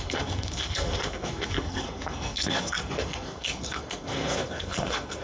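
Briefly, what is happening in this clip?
Close-up chewing, biting and mouth sounds of a person eating rice with fermented soybean stew and kimchi, punctuated by small clicks from the spoon and chopsticks.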